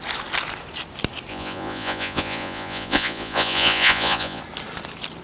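Light metal clicks and rustling from a carabiner, pulley block and rope being clipped and adjusted by hand on a tree strap. One sharper click comes a little over two and a half seconds in.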